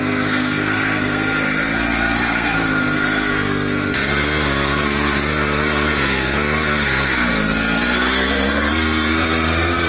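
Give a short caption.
Chainsaw engine of a homemade all-wheel-drive motorcycle running under way, its pitch rising and falling with the throttle.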